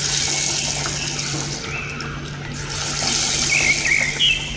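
Hot oil sizzling as a banana flower vada patty is dropped into a deep-frying pan. The sizzle eases about two seconds in and rises again about three seconds in.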